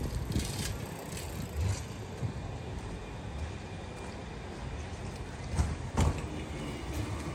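City street ambience: a steady low rumble of traffic and outdoor noise, with two sharp knocks close together about two-thirds of the way through.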